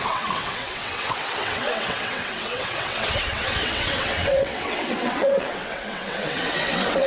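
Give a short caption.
Radio-controlled model cars racing, their motors running with a hiss and rising and falling in pitch as they pass.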